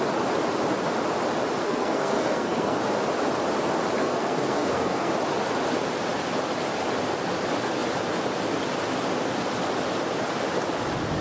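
Shallow mountain river rushing over boulders in whitewater rapids, a steady, even rush of water.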